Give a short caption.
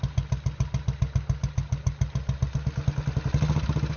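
Vintage AJS single-cylinder motorcycle engine running with an even, steady beat of exhaust pulses.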